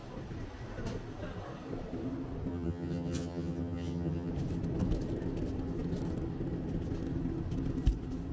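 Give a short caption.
Shopping cart rolling over a tiled supermarket floor: a steady low rumble with scattered rattles and clicks, under indistinct voices.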